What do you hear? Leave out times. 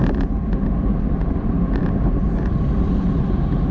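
Steady rush of wind and road noise on a racing cyclist's Garmin VIRB action camera microphone at speed, with a few sharp clicks scattered through it.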